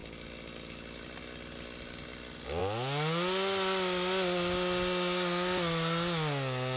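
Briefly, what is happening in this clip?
Two-stroke chainsaw idling.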